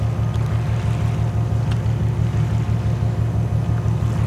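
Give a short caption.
Boat engine running steadily: a low hum with a fast, even pulse.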